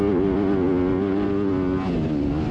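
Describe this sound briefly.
Yamaha YZ250F dirt bike's single-cylinder four-stroke engine heard from on board while racing off-road. The engine note climbs and drops again and again as the rider works the throttle through the course.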